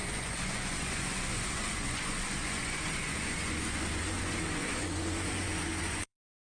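Toyota Corolla Altis exhaust from the engine running, heard at the muffler, steady and growing a little louder about halfway through before cutting off suddenly near the end. The broken catalytic converter has been removed and replaced with straight pipe, and the exhaust still sounds smooth.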